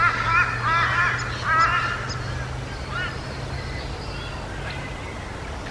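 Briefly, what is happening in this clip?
A bird giving short, repeated calls.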